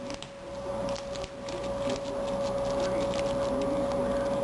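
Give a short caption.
Domestic rabbit gnawing and chewing a woven grass hut: irregular dry crunching and crackling clicks as the grass strands are bitten, over a steady hum.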